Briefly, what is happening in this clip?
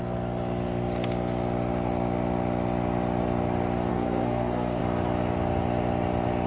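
A few light handling clicks.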